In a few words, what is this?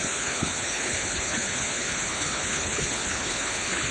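waterfall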